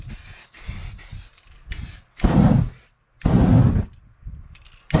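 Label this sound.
spray paint fire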